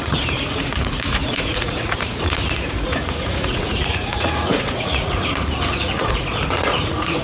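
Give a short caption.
Wood fire crackling, with many scattered sharp pops, while a cow's leg is held in the flames to singe off its hair and skin.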